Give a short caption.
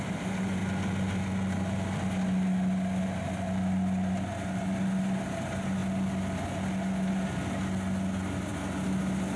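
Kubota rice combine harvester's diesel engine running steadily with a constant hum.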